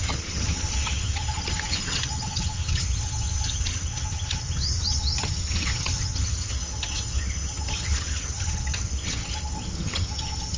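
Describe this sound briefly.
A steady high drone of insects.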